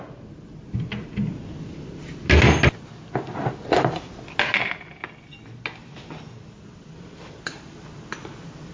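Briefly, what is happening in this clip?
Metal clinks and knocks as a stovetop moka pot is handled and a can of ground coffee is set down and spooned from.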